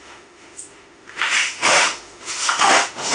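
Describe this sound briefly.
A mailed package being torn open by hand: a string of short ripping and crinkling sounds with brief pauses between them.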